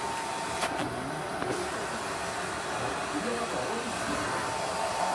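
Handheld hair dryer blowing on wet hair: a steady rush of air with a thin, steady motor whine.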